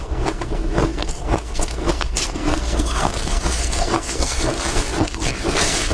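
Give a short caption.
Frozen ice dusted with milk powder being chewed close to the microphone: a dense, unbroken run of crisp cracks and crunches.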